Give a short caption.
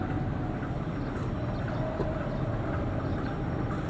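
Diesel-electric locomotive engine running steadily as the locomotive rolls slowly along the station track, pulling a passenger train.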